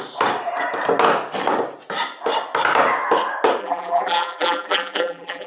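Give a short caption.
Flat steel file rasping against pine, smoothing cut notches.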